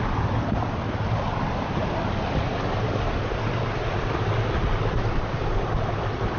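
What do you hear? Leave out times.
A stream's water rushing steadily in an even, unbroken wash.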